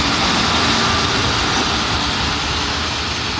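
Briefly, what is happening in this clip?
A two-car Kominato Railway KiHa 200-series diesel railcar train pulling away from the station and passing close by, its engine running under power along with the rumble of its wheels on the rails.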